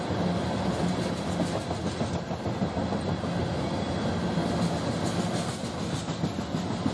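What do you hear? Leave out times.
A freight train of tank cars rolling past close by: a steady rumble of steel wheels on rail, with clicks as the wheels cross the rail joints.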